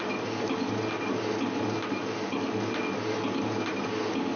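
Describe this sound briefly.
Mars Hercules flat-belt-drive lathe running and cutting metal as the tool is hand-fed into the work.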